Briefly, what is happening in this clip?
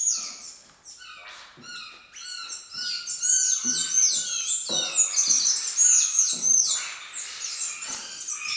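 Many small aviary birds chirping and calling together: a dense chorus of quick, high-pitched notes, most of them falling in pitch.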